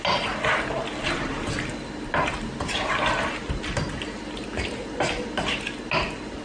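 A spatula stirring pieces of chicken curry in thick, wet gravy in a nonstick pot, with four sharp knocks of the spatula against the pot.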